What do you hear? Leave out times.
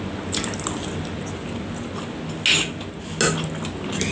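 Close-up eating sounds of spicy fried instant noodles with macaroni: chewing, and a metal spoon and fork clicking against the bowl at irregular moments.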